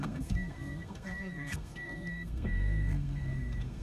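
A car's in-cabin warning beeper sounding a steady, high single-tone beep about once every three-quarters of a second, five beeps in all, over the low hum of the running engine. The engine rumble grows louder about two and a half seconds in as the car pulls away.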